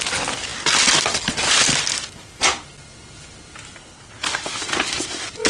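Paper pages of an old phone book rustling and crinkling in several short bursts as they are turned. Near the end a steady telephone ringback tone starts: the call is ringing through.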